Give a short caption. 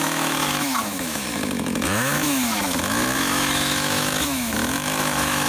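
Echo GC302 two-stroke top-handle chainsaw running and revved over and over.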